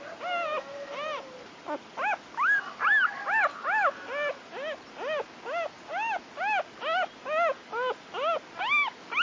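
Very young puppies whimpering: a quick run of short, high squeals, each rising and then falling in pitch, about two to three a second, with one longer drawn-out cry near the start.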